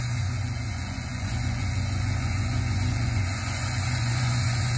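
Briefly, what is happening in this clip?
Duramax 6.6-litre V8 turbo-diesel pickup idling steadily at its exhaust tip, a low, even rumble.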